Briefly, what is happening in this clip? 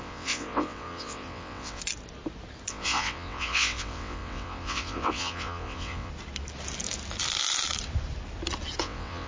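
A knife and fingers working in an opened freshwater mussel: scattered sharp clicks and taps of the blade and pearls against the shell, with wet squishing and a few longer scraping sounds.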